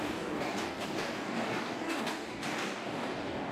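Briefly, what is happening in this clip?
An R160 New York City Subway train pulls out of the station.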